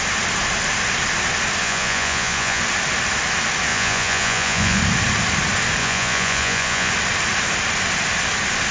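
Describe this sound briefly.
Heavy rain falling steadily on the city below, a constant even hiss.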